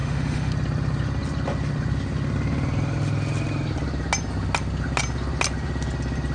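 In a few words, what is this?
knife scraping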